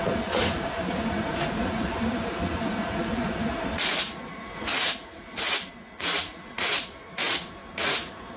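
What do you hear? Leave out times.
MIG welder tack-welding two pieces of sheet steel together.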